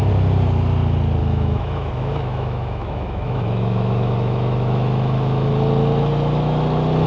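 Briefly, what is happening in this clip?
Triumph Tiger 1200's inline three-cylinder engine under hard acceleration.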